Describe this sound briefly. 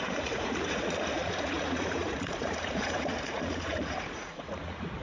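Water sloshing and lapping at a rocky shoreline in uneven swells, over a low steady rumble.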